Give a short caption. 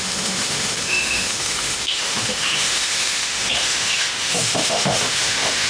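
Chow mein noodles sizzling in a wok on a gas burner while a spatula scrapes and knocks against the wok.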